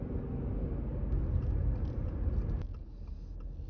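Road and engine noise heard from inside a car cruising at highway speed, a steady low rumble with tyre hiss. About three seconds in it cuts off abruptly to a much quieter cabin.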